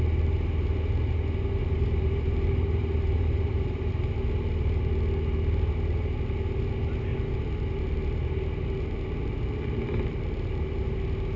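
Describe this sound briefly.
Steady drone of a 1974 Cessna 172's four-cylinder Lycoming engine and propeller in level flight, heard inside the cabin.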